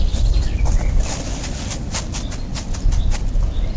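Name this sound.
leaf litter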